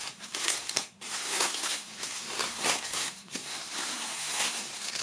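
Thin clear plastic film crinkling and crackling as it is torn open by hand and pulled off a folded shirt, in irregular sharp crackles, the loudest near the end.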